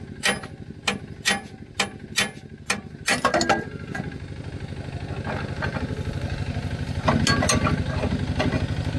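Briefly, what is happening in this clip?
Sharp metal-on-metal hammer strikes on a walk-behind tractor's engine during an engine teardown, with the cylinder liner being worked on. A few scattered blows come first.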